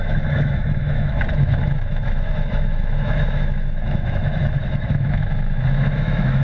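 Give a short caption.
Police motorcycle engine running, heard close from a camera mounted low on the bike.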